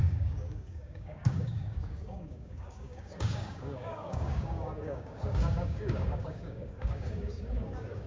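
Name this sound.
ball bounce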